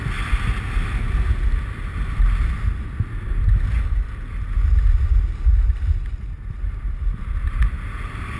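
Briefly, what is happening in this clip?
Wind buffeting the microphone of a skier moving fast downhill, in gusty low rumbles, with the swelling hiss of skis sliding and turning on packed snow.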